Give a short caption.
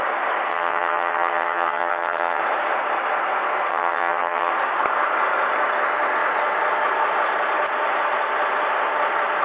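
Fishing boat's engine running steadily at idle, an even mechanical drone.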